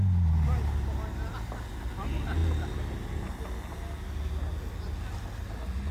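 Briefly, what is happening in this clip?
Ferrari F8 Tributo's twin-turbo V8 starting up.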